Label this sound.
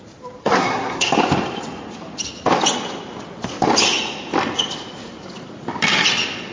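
tennis ball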